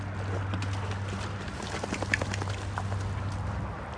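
A wet dog climbing out of a swimming pool up the steps onto a wooden deck: water dripping and splattering off its coat, with scattered light taps of its paws and one sharper tap a little past two seconds in. A low steady hum runs underneath.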